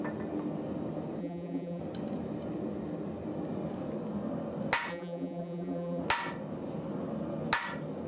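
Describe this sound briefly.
Sledgehammer blows on a square steel drift held in tongs, driving it into red-hot heavy-wall steel tubing to open it square for a power hammer bolster.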